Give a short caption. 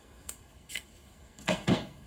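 A few light clicks and knocks of a hand tool and a 3D-printed plastic brake lever clamp being fitted on a mountain bike handlebar.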